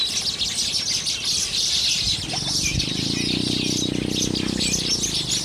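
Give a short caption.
A colony of Asian golden weavers chattering.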